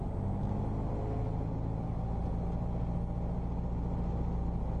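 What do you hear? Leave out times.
Cessna 150's four-cylinder Continental O-200 engine and propeller running steadily, heard from inside the cockpit.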